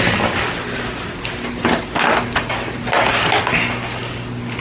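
A thin, crisp toasted almond cookie being bitten and chewed, with a few sharp crunches about two and three seconds in.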